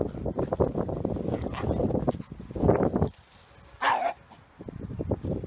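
Two dogs play-fighting, with rough, scuffling dog noises for the first three seconds and again near the end, and a short high yelp about four seconds in.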